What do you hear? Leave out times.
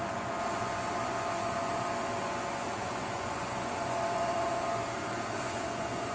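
Steady drone of heavy shop machinery and ventilation in a large steel fabrication hall, with a low hum and several steady whine tones that shift in pitch now and then.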